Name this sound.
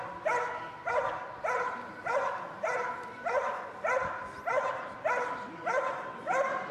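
dog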